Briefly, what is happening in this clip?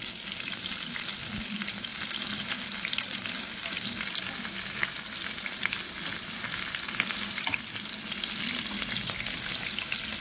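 Floured chicken breast pieces frying in hot oil in a pan.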